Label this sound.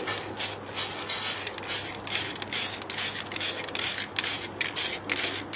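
spray paint can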